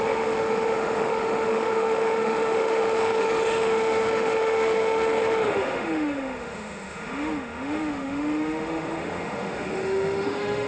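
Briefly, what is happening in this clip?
Kenworth heavy truck's diesel engine labouring uphill, its note climbing slowly.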